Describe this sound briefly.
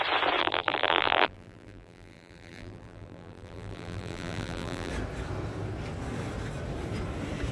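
Double-stack container train rolling past: a steady rumble of steel wheels on rail, with occasional sharp clacks as wheels cross rail joints.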